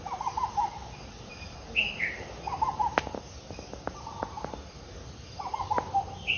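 Birds calling in the background: a short lower warbling phrase and a higher squeaky phrase, recurring every few seconds, with a few faint ticks around the middle.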